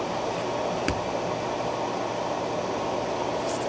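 Steady ventilation hum of an office room, with a single light click about a second in.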